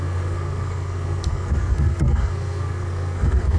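A few scattered computer keyboard key clicks as a word is typed, over a steady low hum.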